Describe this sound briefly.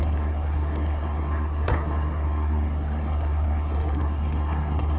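Steady low hum and hiss of a recording microphone, with scattered mouse clicks and key taps at a computer.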